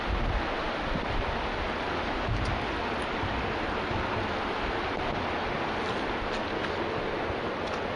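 River water flowing steadily, a continuous rushing hiss, with occasional low wind buffets on the microphone.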